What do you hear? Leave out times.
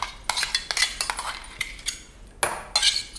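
Metal spoon scraping and knocking against a stainless steel mixer jar and a small steel bowl while thick chilli chutney paste is scooped out, a steady run of clinks and scrapes.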